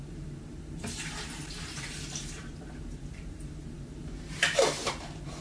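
Homemade probiotic liquid poured from a small glass into a blender jar of soaked walnuts for a second and a half. A few sharp knocks follow, the loudest cluster about four and a half seconds in.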